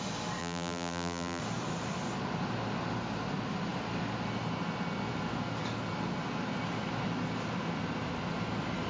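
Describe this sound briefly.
Electric train running, heard from inside the carriage: a steady rumble of wheels on rail.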